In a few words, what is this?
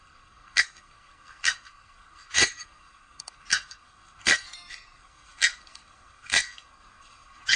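swamphen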